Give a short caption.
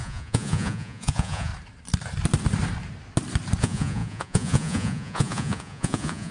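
Aerial fireworks display: shells bursting in rapid, crackling reports with deep booms.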